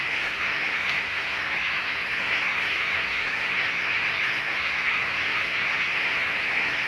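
Steady rain falling on wet brick paving and leafy shrubs: a constant even hiss, with an occasional sharper drop tick.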